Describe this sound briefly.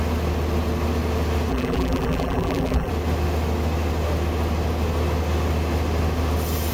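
Large log band sawmill running, a loud steady machine noise with a deep hum underneath.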